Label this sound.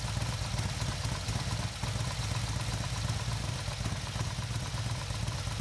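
motorcycle engine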